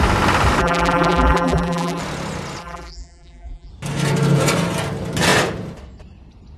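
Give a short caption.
Engine sounds cut in and out with the edits.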